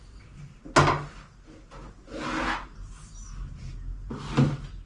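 Two sharp knocks about three and a half seconds apart, the first the loudest, with a rubbing swish between them.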